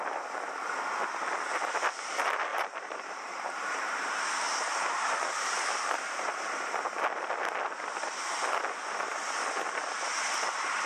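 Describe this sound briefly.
Wind rushing over the microphone of a moving bicycle: a steady, loud rushing noise that swells and eases slightly, with a few faint clicks.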